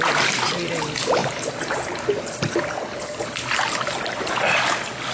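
Water splashing around a small boat, with a loud splash just after the start and another about four and a half seconds in, and scattered knocks in between.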